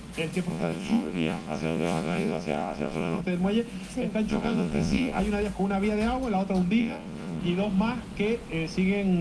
Ctra. las Meleguinas, Las Meleguinas, Las Palmas, Spain - The storm ema inside and outside of the house
the local tv news and howling of the wind outside the house.
2 March 2018, ~19:00